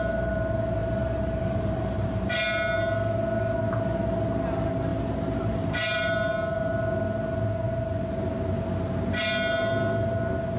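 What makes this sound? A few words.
church bell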